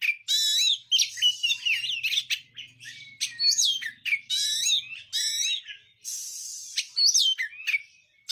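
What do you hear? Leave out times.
Oriental magpie-robin singing: rapid, varied whistled phrases and chatter.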